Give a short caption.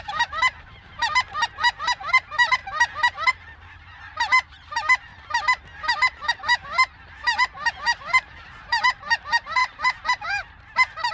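Snow geese calling.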